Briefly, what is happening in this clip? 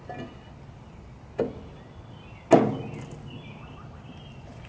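Ford 8N tractor's cast-iron exhaust manifold knocking and clinking against the engine block as it is hung back on its studs.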